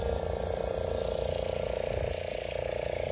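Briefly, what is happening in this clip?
Motorboat engine running steadily.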